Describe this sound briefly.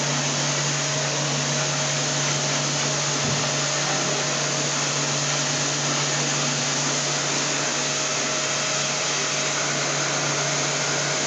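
Electric jet pump (portable pressure washer) running while its spray gun jets water onto the indoor unit of a split air conditioner: a steady motor hum under a hiss of spray.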